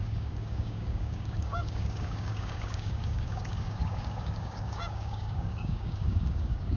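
A steady low rumble, with two short honking calls from a waterbird, about two seconds in and again about five seconds in.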